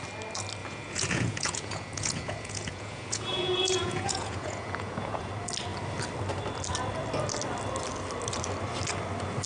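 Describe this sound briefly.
Close-miked mouth sounds of a person eating rice and curry by hand: wet chewing, smacking and many short clicks, irregular throughout, over a steady low hum.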